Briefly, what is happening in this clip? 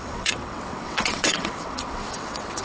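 Sharp metallic clicks and clinks, a handful of them scattered in small clusters, as the metal fittings and attachments of an antique Singer 15K80 hand-crank sewing machine are handled.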